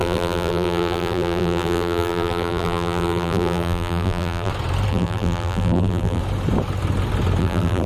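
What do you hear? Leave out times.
John Deere tractor's diesel engine running as it hauls a loaded trolley over a rough dirt track, with a clatter of rattles and knocks from the trolley and tyres.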